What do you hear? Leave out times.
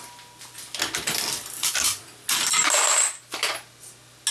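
Lee Loadmaster progressive reloading press being cycled by hand: metallic clicks and clinks of brass .223 cases being set in the shell plate and loaded rounds dropping into the metal-free plastic bin, in about four bursts with short quiet gaps between them.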